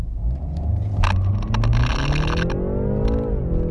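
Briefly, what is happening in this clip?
BMW car engine at full throttle from a standstill.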